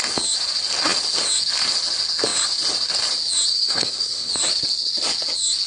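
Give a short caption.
Insects trilling steadily in a high, unbroken tone.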